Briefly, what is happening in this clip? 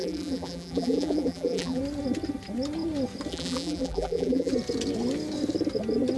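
Domestic pigeons cooing.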